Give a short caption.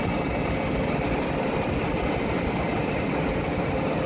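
Siemens Taurus (MÁV class 470) electric locomotive at a standstill with its cooling fans running steadily.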